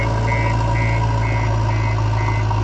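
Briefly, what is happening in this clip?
JCB 3DX backhoe loader's diesel engine running steadily.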